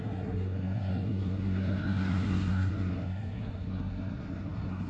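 A car engine running close by, its low rumble growing louder about two seconds in and easing off again.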